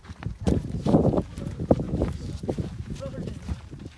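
Camels walking on a dry, stony track, their footfalls coming as irregular thuds, with people's voices over them.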